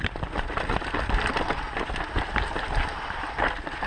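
Mountain bike rattling and clattering as its tyres run fast over a rough dirt trail, with frequent sharp knocks from bumps.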